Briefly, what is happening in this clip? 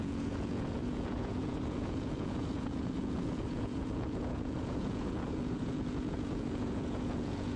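Briggs & Stratton LO206 four-stroke single-cylinder kart engine running hard at racing speed, its pitch wavering up and down as the throttle comes on and off through the corners.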